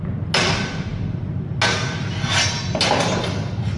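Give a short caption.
Steel training longswords clashing in sparring.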